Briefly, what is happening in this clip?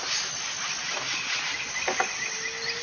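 Birdsong over a steady insect chorus.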